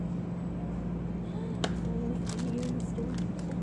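Big-box store background: a steady low hum with faint distant voices, and a single sharp click about two seconds in.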